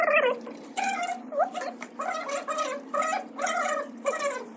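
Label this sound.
cat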